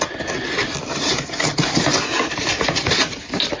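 Cardboard bulb box being opened by hand: faint rustling and scraping of the paperboard flaps and inner insert, with a few light clicks.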